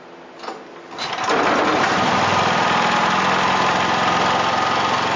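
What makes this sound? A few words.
generator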